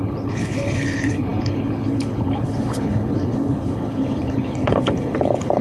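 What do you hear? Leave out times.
Spinning reel being wound in over a steady low hum.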